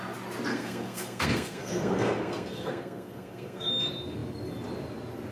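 Hospital lift's sliding steel doors closing, shutting with a loud thump about a second in, then the car running as it starts down. A short high beep sounds about three and a half seconds in.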